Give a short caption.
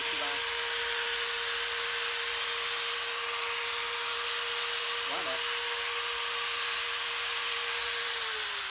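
Toshiba 100 V, 510 W angle grinder running unloaded at full speed with a steady high whine, running smoothly.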